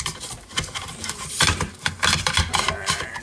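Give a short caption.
Plastic flush-mount LED light fixture being pushed and worked up into a recessed ceiling can, giving a scatter of small clicks, knocks and scrapes as it seats.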